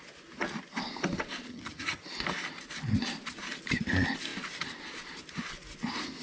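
Light metallic clicks and scrapes as the steel pilot filter housing of a John Deere 35G excavator is offered up and started onto the threads of its filter head, with a couple of short low grunts about two and a half and three and a half seconds in.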